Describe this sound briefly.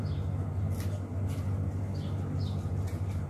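Soil being scooped and packed into a plant pot with a small metal trowel, giving scattered clicks and scrapes over a steady low hum, with faint bird chirps in the background.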